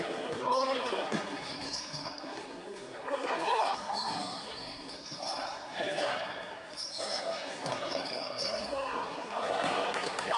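Live sound of an indoor basketball game: the ball bouncing on the hardwood court and players' voices, echoing in a large sports hall.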